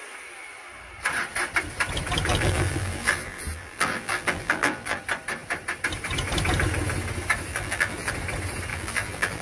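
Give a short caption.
Ford 1520 tractor's three-cylinder diesel engine being started after its injector lines were bled.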